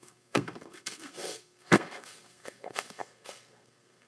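Handling noise from a metal outdoor light fixture and its parts: two sharp knocks about a second and a half apart, the second the loudest, with lighter clicks and clatter between, as they are moved about and set down on a workbench.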